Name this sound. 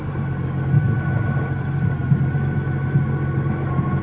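engine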